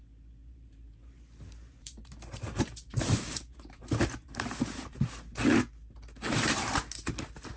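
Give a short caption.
Packaging being opened by hand.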